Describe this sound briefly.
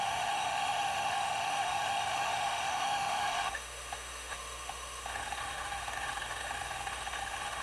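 IBM 0665-53 5.25-inch MFM hard drive running a benchmark, its heads seeking rapidly over the spinning platters with a loud, steady buzz.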